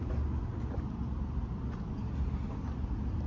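Steady outdoor background rumble, deep and even, picked up by a handheld camera's microphone while walking, with a few faint ticks.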